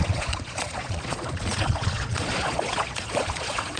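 A hooked golden rainbow trout thrashing at the surface close to the bank: a handful of sharp, irregular water splashes and slaps.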